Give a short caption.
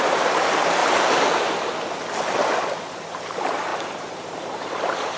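Heavy storm surf crashing and washing, with a steady rush between big breakers.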